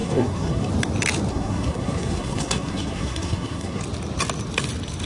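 Scattered crinkles and small snaps as hand-held fireworks sticks, glued tightly together in their plastic packaging, are peeled apart one by one, over a steady low background rumble.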